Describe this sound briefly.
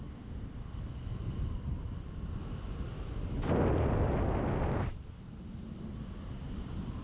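Wind buffeting the camera microphone during a descent under a parachute canopy. It makes a constant low rumble.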